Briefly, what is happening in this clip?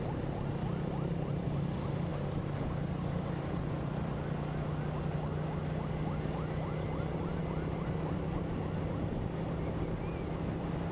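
A motor vehicle's engine running steadily at road speed, with wind and road noise.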